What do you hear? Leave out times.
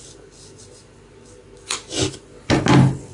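A few short knocks and rustles of small objects being handled and set down on a table.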